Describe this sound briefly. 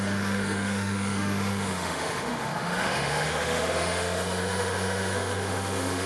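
Stryker eight-wheeled armored vehicle's diesel engine running steadily as it drives slowly past, a low, even hum.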